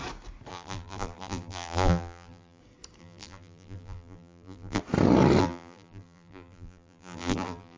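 Cardboard shipping case being cut open: a run of taps and scrapes on the cardboard, then a loud slicing rip of a blade through the packing tape along the seam about four and a half seconds in, and a shorter one near the end.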